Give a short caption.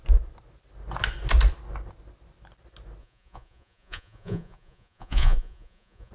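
Computer keyboard keys being tapped irregularly, a few at a time.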